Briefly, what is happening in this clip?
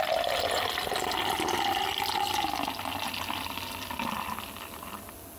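Beer being poured into a glass, a splashing fill whose pitch rises a little as the glass fills.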